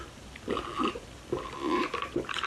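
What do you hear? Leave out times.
Close-miked chewing of saucy seafood-boil food, with scattered wet mouth clicks and smacks.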